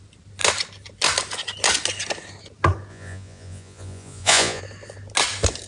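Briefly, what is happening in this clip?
A bat whacking a hanging plastic ceiling-fan motor housing: about seven sharp, irregular cracks.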